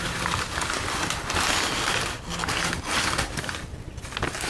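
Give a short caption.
Brown paper bags rustling and crinkling as they slide along, an irregular crackle that runs on with small swells and dips.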